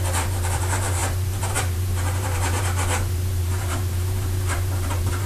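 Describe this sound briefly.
Soft pastel stick scratching across gritty La Carte sanded pastel paper in a series of short strokes, over a steady low hum.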